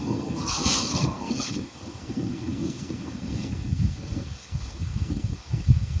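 Brief crinkling rustle of a clear plastic roasting bag being handled about a second in, with fainter rustles later, over an uneven low rumble of wind on the microphone.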